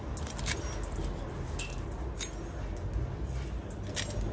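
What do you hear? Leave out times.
Hand sickle's steel blade cutting through a gripped clump of grass, several sharp snips at uneven intervals over a steady low background rumble.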